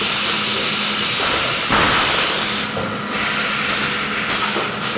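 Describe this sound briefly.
Wooden spoon production machines with chain conveyors running: a steady mechanical hiss with a faint steady whine and frequent irregular clicks and clatter.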